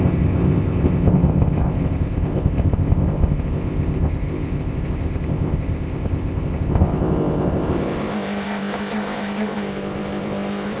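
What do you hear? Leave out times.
The four brushless motors and propellers of a Blade 350QX quadcopter, heard from a camera mounted on the quad, give a steady buzzing hum.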